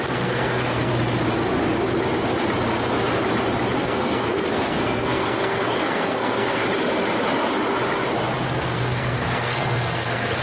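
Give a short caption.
V8 diesel-electric locomotive DBR 1254 running under load as it hauls a train of vintage carriages, a steady engine note over the rumble of the carriages' wheels on the rails.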